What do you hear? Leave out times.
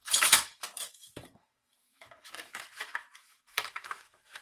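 Paper envelope rustling and crackling as it is lifted and turned over by hand.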